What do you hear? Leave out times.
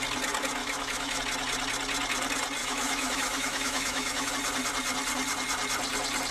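Drill press running with an adjustable circle cutter cutting a circular groove into a plywood board.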